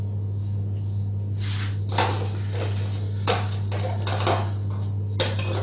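Rustling with a few light clicks from gloved hands handling garlic cloves, in three short spells, over a steady low hum.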